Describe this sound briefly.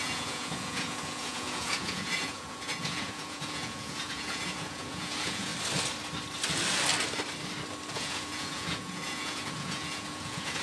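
Semi-automatic hydraulic fly ash brick press running: steady hum of its hydraulic power pack.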